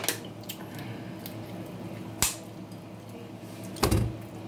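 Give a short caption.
Eating at a table with a full mouth: soft chewing and mouth noises, a plastic water bottle handled, and scattered small clicks and knocks.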